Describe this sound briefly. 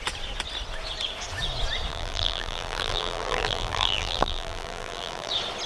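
Small birds chirping and singing.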